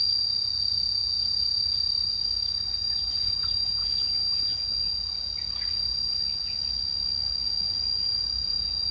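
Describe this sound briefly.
Steady chorus of insects, a continuous high-pitched drone, with a few faint bird chirps and a low rumble underneath.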